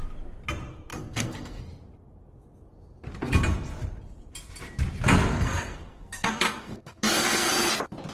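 Hands-on conduit and electrical box work: knocks and clatter of metal parts being handled and fitted, with a short, even burst of a power tool about seven seconds in.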